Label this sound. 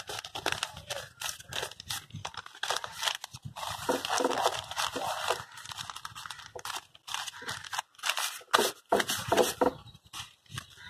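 newspaper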